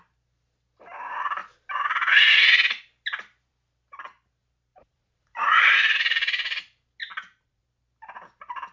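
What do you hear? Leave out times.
Monkey's angry chatter.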